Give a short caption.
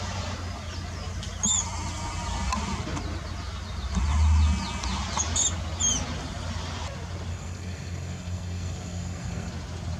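Mouse squeaking in short, high squeaks.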